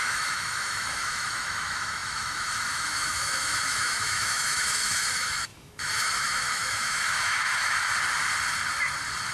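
Steady hissing background noise with a faint high whine, cutting out for a moment about five seconds in; a small click near the end.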